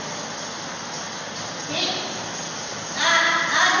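A voice speaking over steady room noise: a short sound about two seconds in, then a longer phrase near the end.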